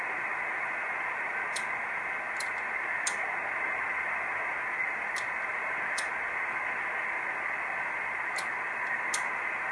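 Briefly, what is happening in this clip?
Yaesu FT-847 transceiver's receiver hiss from its speaker in upper-sideband mode on 432 MHz, steady and cut off above the treble by the sideband filter. The EME antenna array is aimed at the sun, so the hiss is solar noise lifting the receiver's noise floor. Faint, irregular ticks sound now and then.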